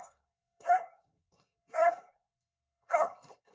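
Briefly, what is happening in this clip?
A dog barking.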